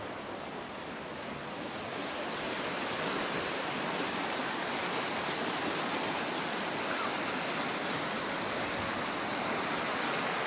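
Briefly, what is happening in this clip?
Water pouring through a dam's gate and churning in the river below.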